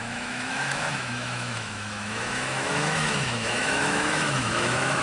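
A Suzuki 4x4's engine revving up and down under load as it climbs a muddy slope, growing steadily louder as it comes closer.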